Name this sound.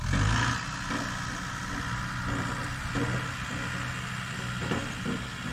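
tractor engine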